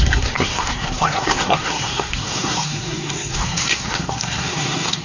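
Shallow water sloshing and dribbling, with scattered small clicks and splashes in the first half, settling into a quieter steady wash with a faint low hum.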